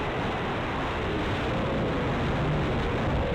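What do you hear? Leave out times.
Loud steady hiss from the audio channel of an FPV quadcopter's analog video link, with the drone's motors faintly audible as a whine that rises and falls in pitch with the throttle.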